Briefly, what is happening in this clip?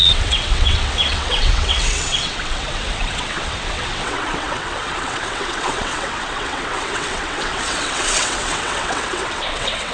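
Outdoor ambience in leafy undergrowth: a steady noisy hiss.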